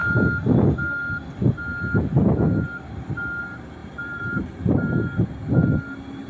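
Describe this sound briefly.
Motor grader reversing: its back-up alarm beeps steadily at one pitch over the diesel engine running, with irregular knocks and rumbles.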